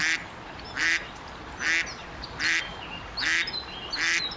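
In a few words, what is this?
duck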